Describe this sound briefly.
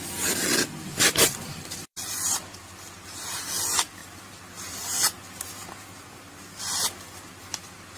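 A paper sheet rubbed and pulled against a steel knife blade by hand.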